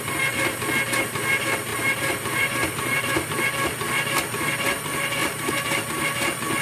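Electric mandoline slicer's motor running steadily while its spinning thin-slicing disc cuts a cucumber pushed down the feed tube. It is a constant hum with a fast, even clatter from the blade.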